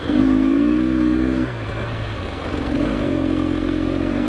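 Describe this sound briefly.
Dirt bike engine pulling up a steep trail, the throttle opening and closing so that the revs rise and fall over and over, with short cuts where the throttle is chopped.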